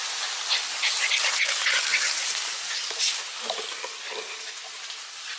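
Miniature pinscher puppies play-fighting, giving a quick run of short, sharp yips and squeals about half a second in, then a few fainter ones.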